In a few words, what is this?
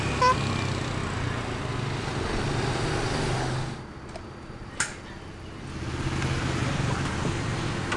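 engine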